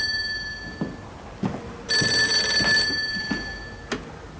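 Vintage rotary-dial desk telephone ringing: one ring ends just after the start and a second ring of about a second comes about two seconds in, with a few faint knocks between the rings.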